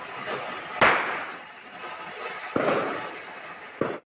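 Ground fountain firework spraying sparks with a steady hiss, while firecrackers go off in three sharp bangs: the loudest about a second in, then near three seconds and at four seconds. The sound cuts off abruptly just before the end.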